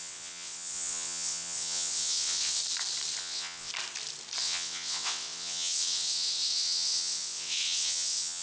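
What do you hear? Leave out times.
Paper bags rustling and crinkling as they are handled close by: a crackly hiss with scattered sharp clicks and swells of louder crinkling.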